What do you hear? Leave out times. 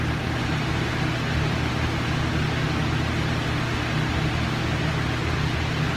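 Steady low hum with an even hiss, like a small motor or fan running, with no separate clicks or knocks.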